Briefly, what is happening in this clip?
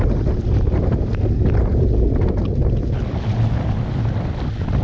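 Wind buffeting the microphone in a heavy low rumble over the rush and splash of water along the hull of a Hobie Cat Bravo catamaran under sail.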